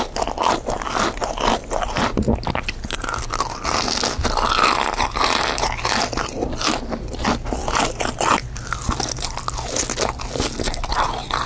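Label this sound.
chewing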